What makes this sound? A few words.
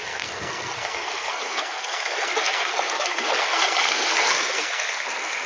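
ocean waves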